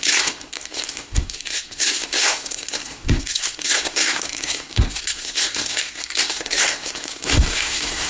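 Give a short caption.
Foil trading-card pack wrappers (2019-20 Panini Prizm) crinkling and tearing as they are handled and opened by hand.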